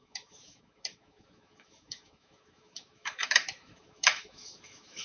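A few scattered, irregular clicks of a computer keyboard and mouse, with a small cluster of them about two thirds of the way in. A faint steady hum runs underneath.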